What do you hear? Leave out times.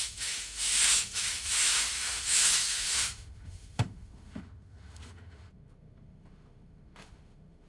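Stiff-bristled deck brush scrubbing a wet, soapy concrete patio in quick, even back-and-forth strokes, each stroke a bristly scratch.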